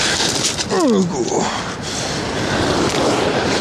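Surf breaking and washing on a pebble beach, a steady rush, with a short falling voice-like sound about a second in and a couple of sharp clicks.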